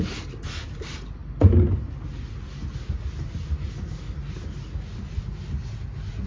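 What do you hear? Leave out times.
Cleaning cloth rubbing and wiping over a kitchen countertop, sink and tap, in irregular swishes. A few short knocks of handled objects stand out.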